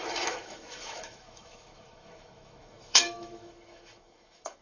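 A steel spoon scraping and stirring in a metal pan of sugar syrup for the first second or so. About three seconds in, a single sharp clang with a short metallic ring as the spoon strikes the pan, then a lighter click near the end.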